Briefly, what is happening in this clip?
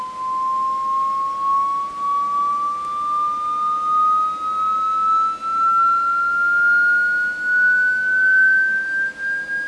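A pure sine-wave test tone played through speakers, sliding slowly and steadily up in pitch from just under 1,000 Hz to about 3,700 Hz as part of an audio frequency sweep.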